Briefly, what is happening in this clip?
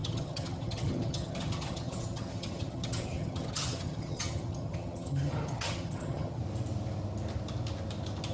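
Computer keyboard typing.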